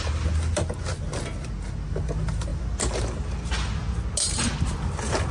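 Plastic packing straps on a boxed replacement radiator being cut and pulled off: three sharp snaps, the loudest about four seconds in.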